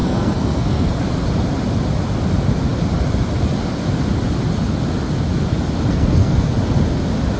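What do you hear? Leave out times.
Ocean surf breaking and washing around a concrete beach groin, a steady rush of water, with wind buffeting the microphone.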